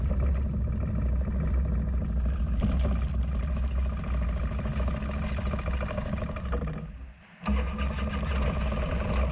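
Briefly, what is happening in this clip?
Harley-Davidson Road Glide V-twin engine running under way, mixed with steady wind and road noise at the low front-wheel mount.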